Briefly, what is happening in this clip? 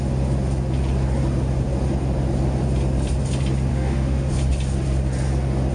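A VW T4 Transporter van driving, heard from inside the cabin: a steady engine and road drone, with light clicks and rattles from the van scattered through it.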